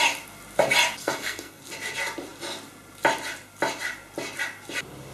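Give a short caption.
Ceramic kitchen knife dicing smoked salmon on a wooden cutting board.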